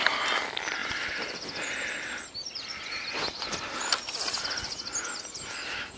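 Outdoor ambience with faint bird trills repeating every second or two, and a few soft knocks and rustles.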